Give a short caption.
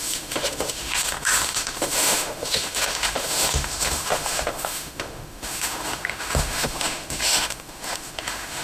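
Hands folding and creasing kraft paper around a small parcel.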